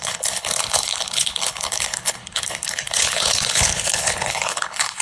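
Clear cellophane sleeve crinkling and crackling as it is handled and its sealed flap is pulled open, loudest about three and a half seconds in.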